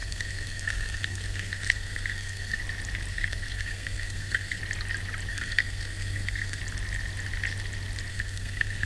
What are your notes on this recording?
hydrophones capture the low drone of tractor on the close road